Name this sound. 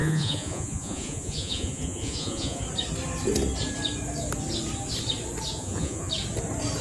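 bird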